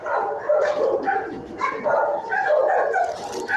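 Dogs barking in a shelter kennel area, many short barks following and overlapping one another without a pause.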